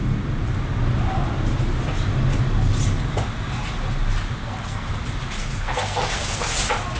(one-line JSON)
{"title": "新北市板橋區 - ayatakahashi", "date": "2013-07-08 10:30:00", "description": "Thunderstorm, inside the house, Zoom H4n", "latitude": "25.03", "longitude": "121.47", "altitude": "14", "timezone": "Asia/Taipei"}